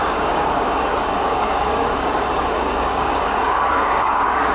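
Steady road and engine noise of a car moving slowly in traffic, heard inside the cabin as an even hiss that swells a little about four seconds in.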